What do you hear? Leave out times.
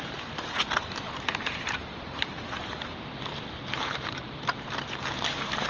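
A small metal tool scraping and poking through spent charcoal and ash on aluminium foil: irregular clicks, scrapes and rattles of charcoal lumps.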